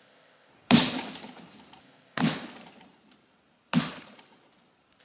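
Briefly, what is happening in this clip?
Chopping a fallen dead tree with an axe.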